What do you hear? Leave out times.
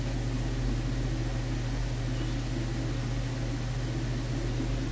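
Desktop computer running steadily while Windows boots: an even, low hum and whir from its cooling fans and spinning hard disk drive.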